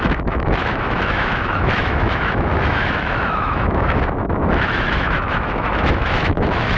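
Wind buffeting the microphone: a steady, gusty rushing noise.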